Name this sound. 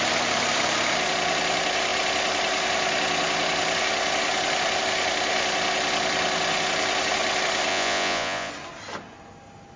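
car engine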